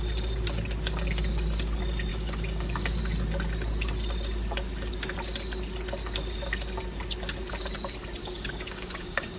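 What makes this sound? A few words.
pouring water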